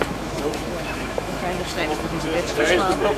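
Crowd of people talking outdoors, with one voice calling out loudly and holding the note near the end.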